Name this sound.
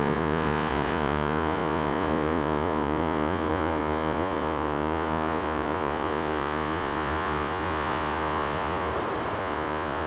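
jet engine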